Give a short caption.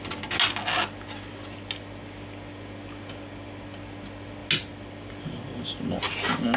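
Screwdriver backing small screws out of the metal shield on an Amiga 500 Plus motherboard.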